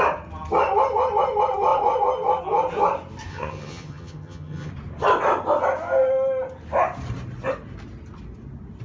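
Thai Ridgeback dogs in kennels howling and barking: a long run of wavering pitched calls, then another call about five seconds in that drops in pitch at its end, and two short barks about seven seconds in.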